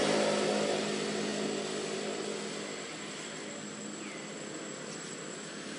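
A motor engine's steady drone, loudest at the start and fading away over the next few seconds as it moves off.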